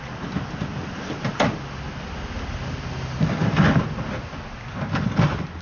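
Wire-mesh cage rattling and scraping against a wooden hive box as it is handled, with three louder scrapes about one and a half, four and five and a half seconds in.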